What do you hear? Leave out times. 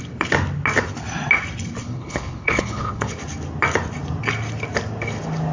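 A pestle pounding and grinding garlic with salt in a black stone mortar (cobek).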